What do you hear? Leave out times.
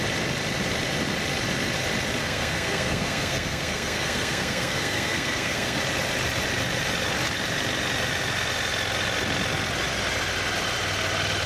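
Motorcycle engine running steadily while under way.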